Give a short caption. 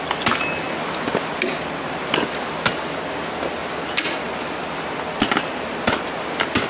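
Ice climbing gear in use: ice axes and crampons striking the ice and metal hardware clinking. It is a string of sharp, irregular knocks and clinks, bunched more tightly in a couple of spots, over a steady background hiss.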